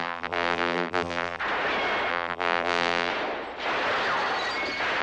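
A movie gunfight soundtrack: many gunshots fired so fast that they merge into a near-continuous din, with only brief dips.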